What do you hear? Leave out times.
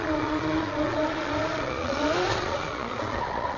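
Two drift cars sliding in tandem, their engines revving up and down over and over under hard throttle, with tyres squealing and spinning through clouds of tyre smoke.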